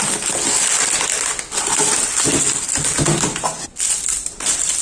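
Small plastic bags of accessories crinkling and rustling as hands pull them out of a cardboard sleeve and spread them out, with the cardboard scraping, in irregular handling noises.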